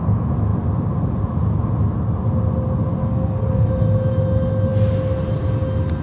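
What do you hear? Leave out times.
Automatic car wash running: a steady low rumble of machinery and spraying water, with a constant motor whine held on one pitch.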